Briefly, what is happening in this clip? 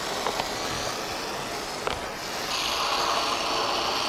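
Brazing torch flame hissing steadily as it heats a copper tubing joint fed with a filler rod.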